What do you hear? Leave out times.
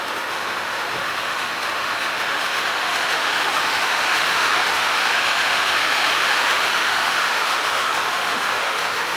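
Lionel 0-6-0 O gauge electric toy train running around a loop of three-rail track, with a steady rolling rattle from wheels and cars.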